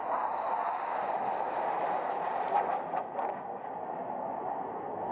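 Steady jet noise from a formation of Red Arrows BAE Hawk T1 jets flying overhead, with a higher hiss that rises over the first couple of seconds and a few brief clicks near the middle.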